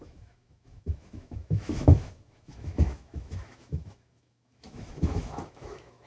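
Two German shepherds scrambling and pouncing on carpet after a laser dot: irregular thumps and scuffs of paws and bodies, with some dog panting. The loudest thump comes about two seconds in, and the sound drops out briefly twice.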